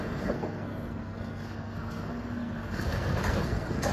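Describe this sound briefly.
A tall concrete-stave farm silo being toppled.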